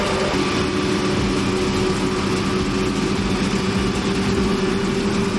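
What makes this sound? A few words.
combine harvester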